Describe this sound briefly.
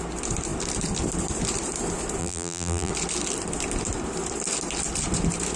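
Crinkling and rustling of a chocolate bar's foil-lined wrapper as hands peel it open, a stream of irregular crackles.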